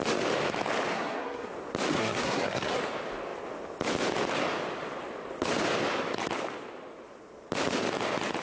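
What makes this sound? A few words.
fireworks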